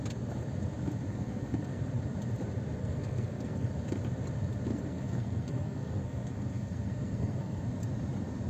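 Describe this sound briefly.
Steady low rumble of a car driving slowly over a dirt track, heard from inside the cabin: engine and tyre noise, with a few faint ticks and rattles.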